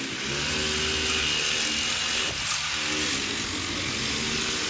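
Orbital sander running steadily against the car's body panel: a motor whine over a sanding hiss. Its pitch dips briefly about half a second in and again around the middle.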